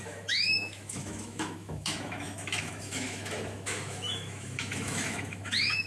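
Female canaries giving two short arched chirps, one about half a second in and one near the end, over light clicks and rattles of a plastic feeder against the wire cage as it is set in place.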